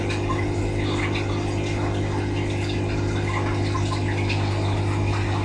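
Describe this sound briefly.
Aquarium air pump humming steadily while its air stream bubbles up through a sponge filter, with many small bubble pops and splashes over the hum.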